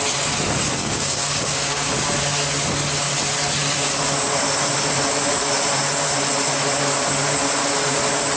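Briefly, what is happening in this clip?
E-2C Hawkeye's twin turboprop engines running with propellers turning. A steady roar and high turbine whistle carry throughout.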